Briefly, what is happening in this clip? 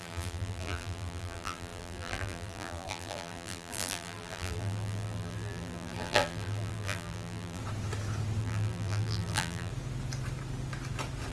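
Scattered light clicks and taps.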